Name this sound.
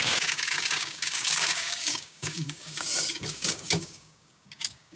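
coop bedding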